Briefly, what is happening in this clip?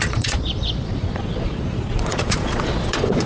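Scattered faint clicks and rattles of soldiers' weapons and gear being moved and handled, with short pauses between them.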